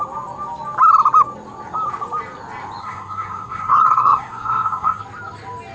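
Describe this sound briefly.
Zebra dove (perkutut) cooing: a steady run of rolling, trilled coos around 1 kHz.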